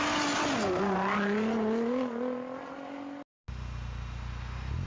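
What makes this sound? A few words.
car exhaust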